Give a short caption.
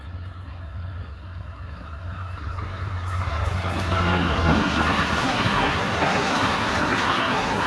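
Express passenger train passing close by at speed.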